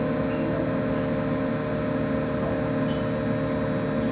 oscillating high-pitched sound of a electric generator that sends interferential current into treated area on patients body. also hum of its cooling fan and conversation of medical staff.